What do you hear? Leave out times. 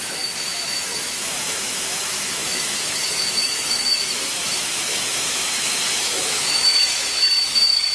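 Steam locomotive's driving wheels rolling under braking: a steady hiss of escaping steam and air, with a thin high brake squeal coming and going.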